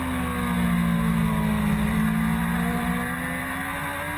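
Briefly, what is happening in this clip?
Suzuki GSX-R 1000 inline-four sportbike engine at full race pace. Its note climbs and falls continuously through the lap, with several sudden drops and quick recoveries where it shifts gears and brakes for corners.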